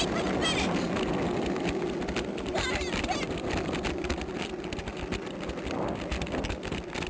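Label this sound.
go-kart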